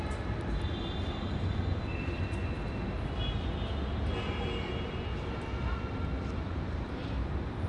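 Alexandria Ramleh-line tram at a platform, with a steady low rumble of the tram and street traffic. Thin high whining tones come and go during the first half.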